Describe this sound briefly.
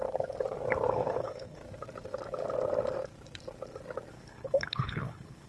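Water sloshing and gurgling around a snorkelling diver at the surface.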